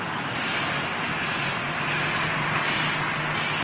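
Steady wash of distant city traffic noise heard from high up, with a faint low hum coming in about a second in.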